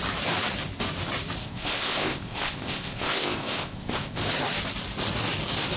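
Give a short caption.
Bubble-wrap packaging rustling and crinkling as it is handled.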